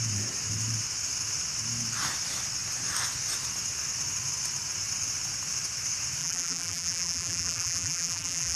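Steady high-pitched insect chorus droning without a break.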